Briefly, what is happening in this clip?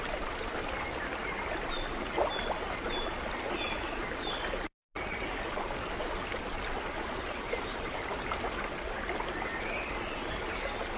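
Steady running water, like a stream.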